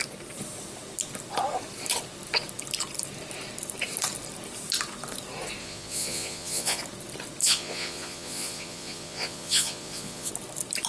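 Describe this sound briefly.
A person eating barbecue ribs close to the microphone: chewing and biting, with frequent short, irregular clicks and crunches.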